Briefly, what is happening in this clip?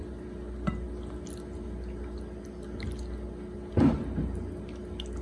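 Metal ladle scooping in a bowl of sweet soup.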